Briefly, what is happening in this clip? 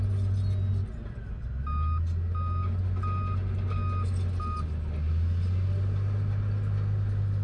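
Komatsu crawler bulldozer's diesel engine running steadily under load, its note dipping briefly several times as the machine changes direction.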